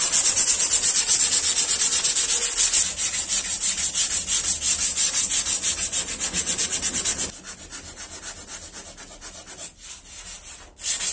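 Sandpaper rubbed back and forth over dried body filler on a car hood, in quick even strokes of about five a second. The strokes turn softer about seven and a half seconds in and loud again near the end.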